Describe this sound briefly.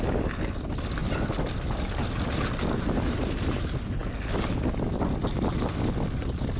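Loud, steady wind buffeting the microphone of a mountain bike riding fast, with frequent short knocks and rattles from the bike running over rock.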